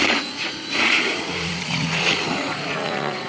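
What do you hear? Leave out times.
Align T-Rex 600E Pro electric RC helicopter in flight: motor whine and main rotor blade noise rising and falling in pitch and loudness as it is flown through manoeuvres, with several short louder surges.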